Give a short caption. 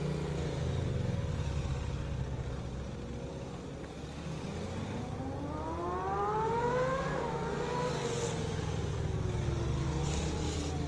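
Motorcycle engine revving up and dropping back again and again.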